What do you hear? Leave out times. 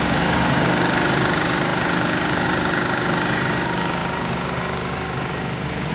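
Automatic tape binding machine running as it binds the edge of a quilted panel: a steady mechanical hum from its sewing head and drive motors.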